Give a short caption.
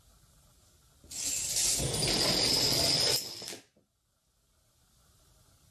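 Two long rows of dominoes toppling one after another.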